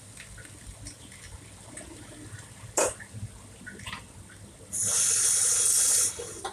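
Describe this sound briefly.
A spatula scraping and stirring in a steel wok of frying eggplant and minced pork.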